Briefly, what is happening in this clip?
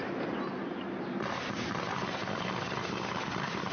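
Cake fireworks firing in rapid succession: a dense, continuous run of bangs and crackling.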